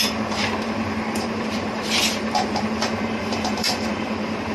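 Hot mustard oil with spices sizzling gently in a wok, over a steady low hum. There is a sharp click at the start and a light knock about four seconds in.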